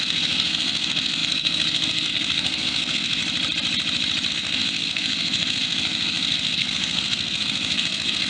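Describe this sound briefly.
Yanmar hand tractor's single-cylinder diesel engine running steadily while it plows.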